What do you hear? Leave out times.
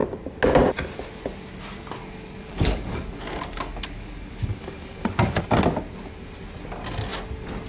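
Stainless-steel food containers with snap-lock lids clacking and thudding as they are handled, stacked and set down on a stone countertop: about a dozen sharp knocks in irregular clusters.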